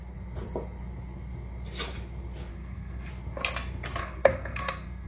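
Wooden spatula knocking and scraping against a non-stick frying pan while stirring a lump of asafoetida in oil. A few scattered light knocks come first, then a quick run of knocks in the second half, the loudest about four and a half seconds in.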